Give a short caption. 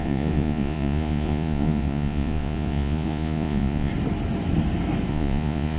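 Trenitalia 'Jazz' electric multiple-unit train running through the station.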